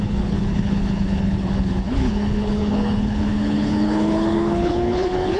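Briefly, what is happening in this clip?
BMW S1000RR's inline-four engine at high revs, heard from the rider's seat. It runs steady.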